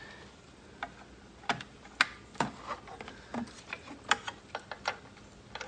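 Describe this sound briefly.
Light, irregular clicks and taps of plastic parts being handled.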